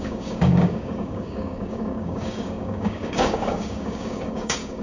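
Kitchen handling sounds: a dull thump, then a sharp knock with a short clatter and one more knock, like a cupboard door or a box being set down, over a steady hum.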